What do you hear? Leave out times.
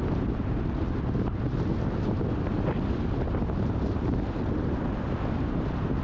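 Wind noise rushing over the microphone of a moving car, over a steady low road rumble.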